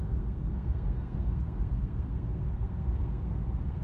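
Steady low rumble of road and engine noise heard inside a car's cabin while driving at freeway speed.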